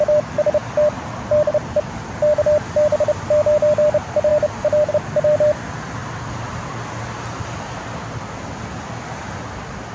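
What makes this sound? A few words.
Morse code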